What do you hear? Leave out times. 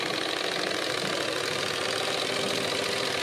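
Motor-driven Romeo sewing machine running fast, its needle bar clattering in a quick even rhythm as it stitches a straight seam through cotton cloth.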